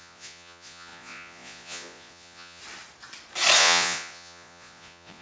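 Light handling knocks on a hive box, then one loud rasping strip of masking tape pulled off the roll, about half a second long, about three and a half seconds in.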